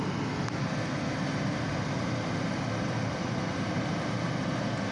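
A steady low engine rumble, like heavy machinery running, with a single brief click less than a second in.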